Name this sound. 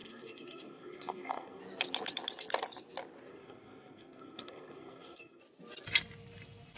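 electric drill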